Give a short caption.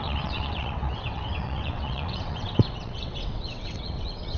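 Outdoor birds chirping and chattering, a steady run of many quick high notes, over a low rumble of outdoor noise.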